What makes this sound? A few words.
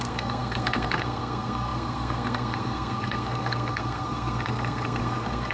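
computer keyboard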